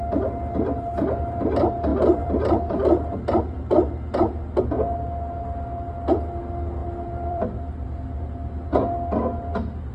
Soundscapes > Indoors
Immunoanaylyzer idling noises
Beeping and grinding noises that come from the machine when it is idling. An ELISA VIDAS immunoanalyzer. I took the recording with my iphone 14